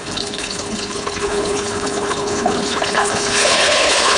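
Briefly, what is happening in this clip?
Cumin seeds, dried red chillies and green chilli crackling and sizzling in hot ghee in a frying pan as a tadka is made.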